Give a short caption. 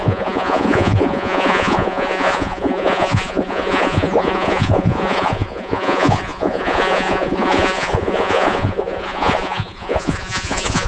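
Moving creek water splashing and gurgling close to the microphone, as a constant, uneven rush with frequent small splashes.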